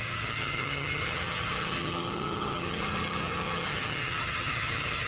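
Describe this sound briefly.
Boat outboard motor running steadily, pushing an inflatable boat along under a hiss of wind and water.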